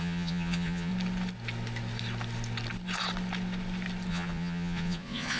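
Close-miked eating by hand: wet squishing of dal and rice worked with the fingers, crisp bites of fried stuffed vegetables and chewing, in short crackly clicks, the loudest about two and a half seconds in. A low steady hum lies underneath and shifts pitch three times.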